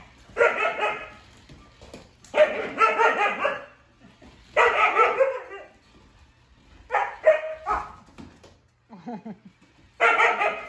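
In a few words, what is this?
dog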